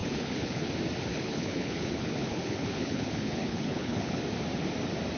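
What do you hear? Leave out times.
Mountain stream rushing over boulders.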